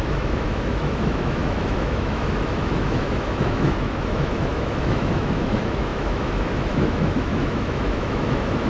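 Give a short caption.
R211A subway car running at speed, heard from inside the car: a steady rumble of wheels on rail.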